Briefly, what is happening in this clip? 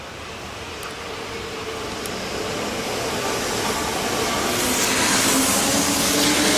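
Sanyo Electric Railway 3000 series electric trains running at a station.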